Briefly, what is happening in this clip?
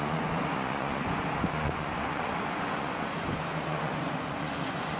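A motor running at a steady low hum under a wash of wind noise.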